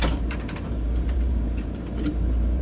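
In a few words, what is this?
wind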